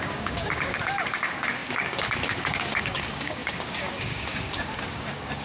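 Brief scattered applause from a few spectators: irregular light handclaps for about two seconds, starting about half a second in, over faint voices.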